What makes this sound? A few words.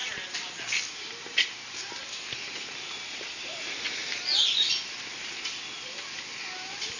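voices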